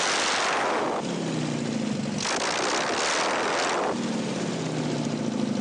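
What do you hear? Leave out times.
Air-cooled Volkswagen flat-four engine turning a propeller, running loud with strong propeller wind on the microphone.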